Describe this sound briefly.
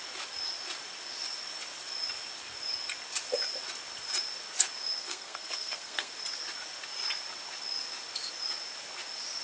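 Scattered sharp clicks and small sucking sounds as cooked snail shells are picked up and the meat is sucked out, over a steady high-pitched insect drone.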